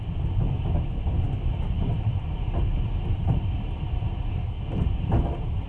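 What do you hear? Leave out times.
Long-distance passenger train running, heard from inside the carriage: a steady rumble of wheels on the rails.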